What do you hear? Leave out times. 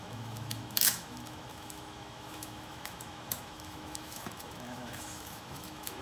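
Scattered sharp clicks and taps of fingers handling a plastic-wrapped cardboard smartwatch box.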